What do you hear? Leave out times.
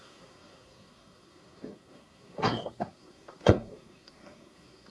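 A few short sharp knocks and clicks over a quiet background.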